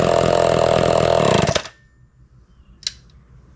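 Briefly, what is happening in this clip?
Homelite Super XL Automatic two-stroke chainsaw with a new-old-stock muffler, running and revved up and down several times, each rev a rise and fall in pitch.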